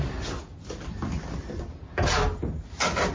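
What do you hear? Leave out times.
Mason's trowel scraping and spreading mortar on brickwork and tapping bricks into place: a string of short separate scrapes and knocks.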